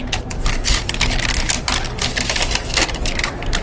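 A sheet of paper being unfolded and handled: a run of small, irregular crinkles and ticks, several a second.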